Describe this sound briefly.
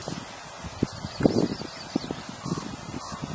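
Irregular low rumbling gusts of wind buffeting the microphone.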